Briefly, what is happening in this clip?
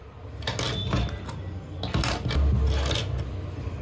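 Hard plastic figure parts clicking and rattling as they are handled and fitted together, with a few knocks on a wooden tabletop; irregular separate clicks.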